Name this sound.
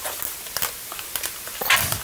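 shrink wrap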